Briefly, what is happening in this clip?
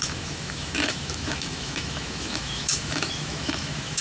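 Fried crab shell cracking and crunching as it is broken apart by hand and chewed: scattered sharp clicks.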